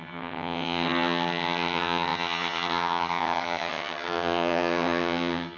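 Fairey Gannet's Armstrong Siddeley Double Mamba turboprop flying low past. The engine sound swells over about the first second, holds, then fades out shortly before the end. Its whine slides down in pitch as the aircraft goes by.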